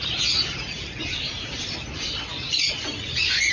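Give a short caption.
Cockatiels chirping: scattered short, high calls.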